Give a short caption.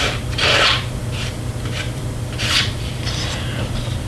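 A person blowing a series of short puffs of breath to clear loose scraps of cut cardstock off a paper piece.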